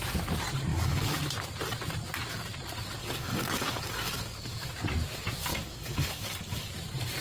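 Leaves being picked by hand from a leafy vine: soft rustling of foliage and a few sharp snaps, the loudest about three and a half seconds in.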